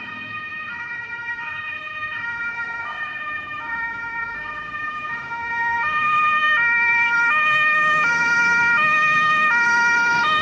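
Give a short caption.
Several German two-tone emergency sirens (Martinshorn) sounding at once, each switching between a high and a low note, overlapping out of step.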